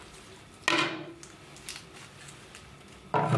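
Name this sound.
wood knocks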